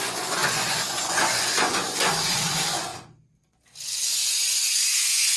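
A front-motor Mini 4WD toy car running around a plastic track: its motor and gears whir while its rollers clatter against the track walls. The sound cuts out about three seconds in. Then comes a steady, high-pitched whir of the motor spinning with the car lifted off the track.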